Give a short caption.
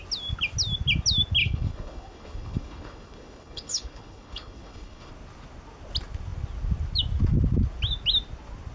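Yellow-cheeked tit (chi chi mào) in a cage giving short, sharp, high chirps, each note sweeping down.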